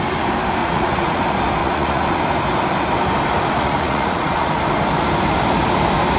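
A running dehumidifier with an Embraco compressor, giving a steady airy whoosh without any compressor hum. The compressor itself is extremely quiet.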